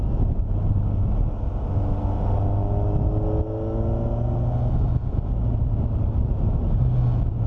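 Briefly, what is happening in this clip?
A vehicle's engine running continuously under load, its pitch climbing several times as it accelerates, over a steady low drone and rushing noise.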